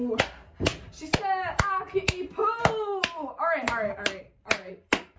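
One person clapping hands in a steady beat, about two claps a second, with short wordless vocal sounds between some of the claps.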